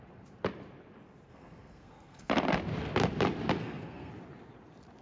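Aerial fireworks shells bursting: a single bang about half a second in, then a quick cluster of four or five bangs about two and a half seconds in, each followed by a rolling rumble that slowly fades.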